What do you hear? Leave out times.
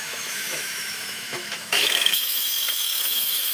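Thick wooden planks knocking and clattering as they are handled.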